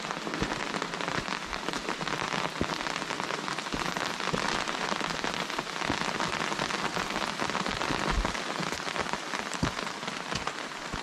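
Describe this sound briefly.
Steady rain falling, with a dense ticking of many small drops.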